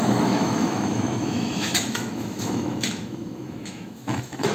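Handheld gas torch on a screw-on gas cartridge burning with a steady rushing hiss as its flame heats a plastic ring on a metal cylinder. The hiss grows fainter after about three seconds, with a few light knocks.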